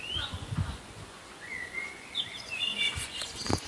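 Small birds chirping in short twittering calls. There are a few soft low thumps, and two sharp taps near the end.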